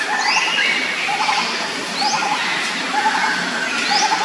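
Birds calling in forest: a short low trill repeats about every half second, with a higher rising whistle about once a second over a steady background of other calls.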